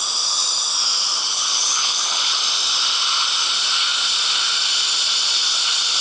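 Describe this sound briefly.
Steady hiss of a dental suction tube drawing air in the patient's mouth, unchanging throughout.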